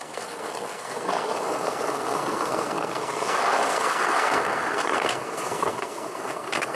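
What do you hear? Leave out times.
Skateboard wheels rolling over pavement.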